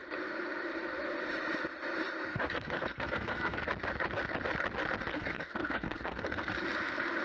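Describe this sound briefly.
Gutter vacuum running steadily, its nozzle on the pole sucking moss and debris out of a roof gutter, with crackles as debris is pulled into it.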